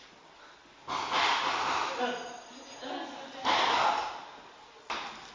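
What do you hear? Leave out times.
Indistinct voices and movement.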